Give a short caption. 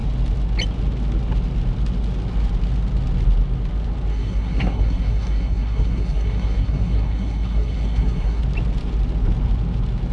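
Steady low road rumble of a car driving on a wet road, heard inside the cabin: engine and tyre noise with a hiss of tyres on water.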